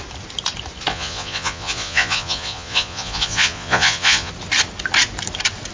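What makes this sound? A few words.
sieve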